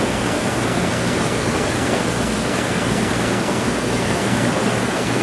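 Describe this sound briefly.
Aquarium filtration and aeration running: a steady rush of moving water with a faint low hum.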